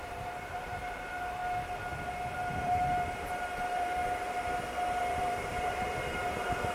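PESA Elf (EN76) electric multiple unit standing at the platform, its electrical equipment giving off a steady high whine of unchanging pitch over a low rumble.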